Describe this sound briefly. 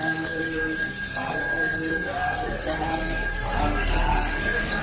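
Temple bell ringing continuously, with a man chanting over it in steady, drawn-out phrases.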